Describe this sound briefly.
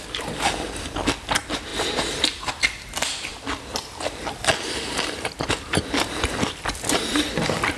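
Close-miked eating: chewing and biting with wet mouth clicks and smacks, and a hand squishing and mixing rice and chicken curry on a foil tray.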